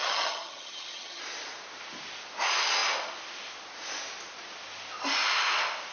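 A woman breathing out hard with effort, three sharp breaths about two and a half seconds apart, in time with kettlebell twist repetitions.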